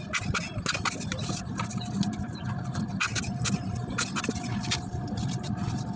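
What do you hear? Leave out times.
Irregular sharp clicks and knocks from hand work on a Honda Vario 125 scooter's CVT transmission, as parts around the loose drive belt and front pulley shaft are handled.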